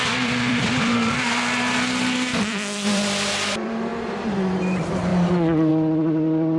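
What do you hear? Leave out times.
Rally car engines revving hard on a tarmac stage.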